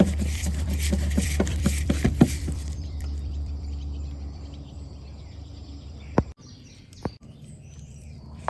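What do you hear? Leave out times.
Hands fitting plastic trim covers and screws back onto a pickup truck's door: scattered sharp clicks.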